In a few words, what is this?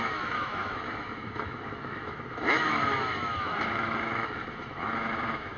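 motorcycle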